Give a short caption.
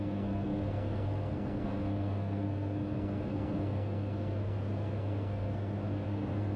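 Aeroprakt A-22 Foxbat's engine and propeller running at a steady power setting in flight, heard from inside the cockpit as a constant low hum.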